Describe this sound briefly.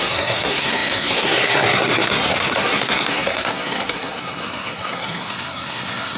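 Hornby OO gauge model Coronation Scot trains running on the layout's track.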